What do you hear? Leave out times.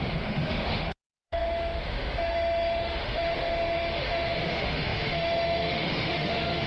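Electric multiple unit trains passing close by, with steady rail running noise and an electric motor whine.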